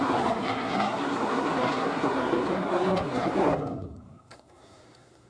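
A carpeted plywood truck bed slider rolling on conveyor ball rollers as it is pushed along the truck bed: a steady rolling rumble that dies away about four seconds in.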